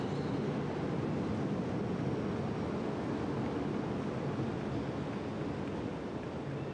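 Suburban passenger train running past at speed: a steady rushing rumble of wheels and air that eases slightly near the end as the last car goes by.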